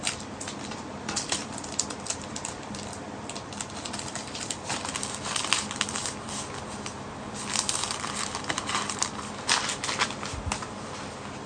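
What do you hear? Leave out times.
Translucent sticker packets and paper crinkling and rustling as they are handled.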